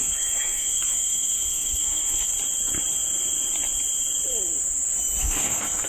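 Steady high-pitched insect buzzing that holds at one level throughout, with a faint low thump near the end.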